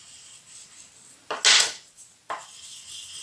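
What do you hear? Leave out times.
Oil pastel rubbing and scratching across paper in stretches of short strokes. Scattered sharp clicks and knocks come from the pastel sticks being handled.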